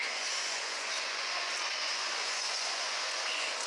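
Steady background hiss of a busy indoor room, even and unbroken, with no single sound standing out.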